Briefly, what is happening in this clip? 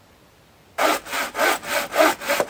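Homemade bushcraft bow saw, its frame a bent branch, cutting through a dead branch on the ground.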